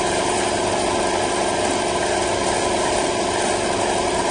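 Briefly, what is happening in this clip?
Air compressor running steadily with a constant hum, supplying a paint spray gun, whose hiss comes in a few short bursts.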